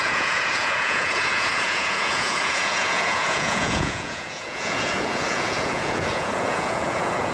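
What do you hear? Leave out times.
Boeing 737-800's twin CFM56-7B turbofan engines running at high power close by.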